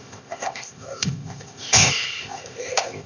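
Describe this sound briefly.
Hands working wiring inside a metal breaker panel.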